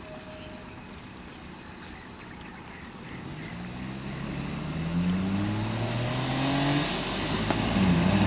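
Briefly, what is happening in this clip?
Truck and bus engines close by: a truck's engine rises in pitch as it draws near.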